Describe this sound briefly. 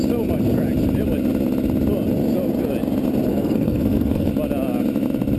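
2012 KTM 250 XCW two-stroke enduro bike's engine running under way at a steady pace.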